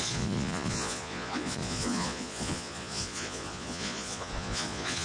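Scattered sharp clinks and knocks of a bent metal rod being handled, with pebbles shifting underfoot and a couple of short grunts.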